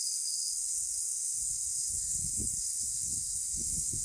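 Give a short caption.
Meadow ambience: a steady high-pitched hiss with wind rumbling on the microphone in gusts.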